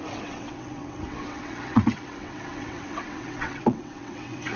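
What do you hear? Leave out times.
Hard plastic knocks as a steamer's plastic housing and circuit board are handled.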